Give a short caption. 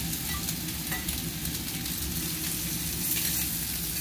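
Kobe beef steak sizzling on a steel teppanyaki griddle, a steady hiss over a low hum, with scattered light clicks of a knife and spatula against the steel as the meat is cut.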